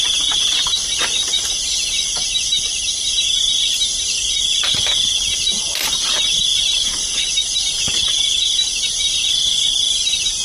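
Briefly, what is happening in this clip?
Night insects, crickets among them, trilling steadily in a continuous high-pitched chorus, with a few faint clicks.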